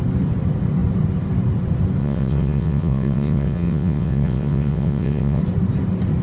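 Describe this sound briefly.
Steady low rumble of a jet airliner's cabin while taxiing.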